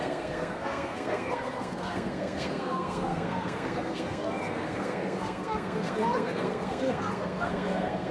National amusement park, Ulaanbaatar, Mongolei - whac a mole!
children's day, situation where everyone at the same time 'whac a mole' - long preperation, short game